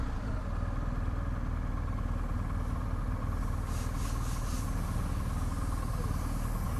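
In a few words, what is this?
motorcycle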